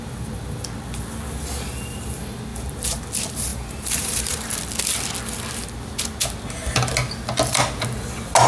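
Handling of a wooden tortilla press and its plastic sheet: scattered light clicks and plastic rustles, then one sharp wooden knock near the end.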